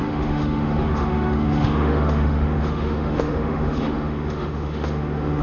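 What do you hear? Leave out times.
Steady engine hum of a motor vehicle.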